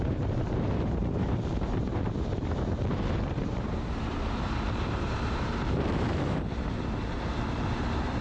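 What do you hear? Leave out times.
Motorcycle riding at road speed: heavy wind buffeting the microphone over the steady drone of a Honda 300 single-cylinder dual-sport engine.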